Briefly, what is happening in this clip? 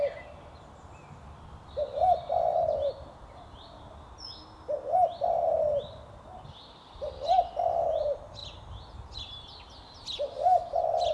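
Doves cooing.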